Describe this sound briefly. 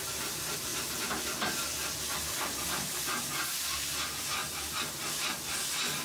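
Thin smashed beef patty sizzling on a hot steel flat-top griddle. A metal spatula scrapes under it against the steel to lift it off, adding short scraping clicks over the hiss.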